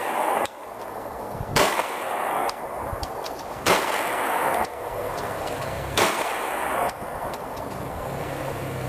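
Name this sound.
pistol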